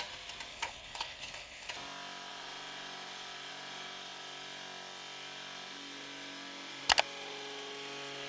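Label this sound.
pomegranate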